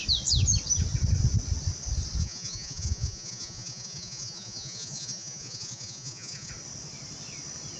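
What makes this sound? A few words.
bird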